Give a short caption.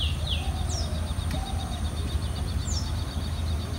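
A bird calling in quick series of short, high, downward-sliding notes, repeated in bouts, over a steady low hum.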